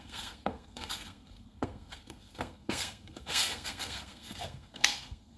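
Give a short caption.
Hard plastic panels of a folding shoe box clicking, knocking and snapping together as they are handled and fitted into place.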